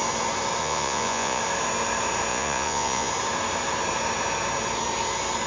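Handheld electric heat gun running steadily, its fan blowing a constant stream of hot air with a faint hum in it. It is being played over wet epoxy resin to bring out cells and lacing in the white.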